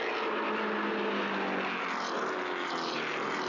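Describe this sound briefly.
Several pickup-bodied race trucks' engines running hard on a paved oval. Their overlapping engine notes keep rising and falling in pitch as the trucks accelerate and lift through the laps.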